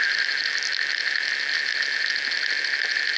Duburys lake, Lithuania, underwater
hydrophones in the Duburys lake